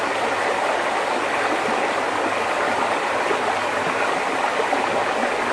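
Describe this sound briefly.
Shallow, clear stream running over stones and small riffles: a steady, unbroken rush and babble of water.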